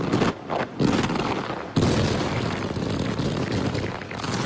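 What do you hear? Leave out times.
Fireworks going off in a dense barrage.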